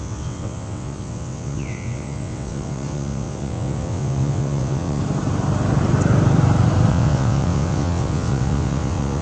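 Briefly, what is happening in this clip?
Motor vehicles passing on a nearby road, one after another.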